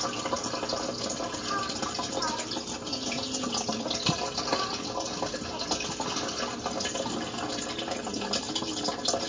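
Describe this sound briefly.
Water pouring into a turtle tank from its filter outlet, a steady splashing trickle.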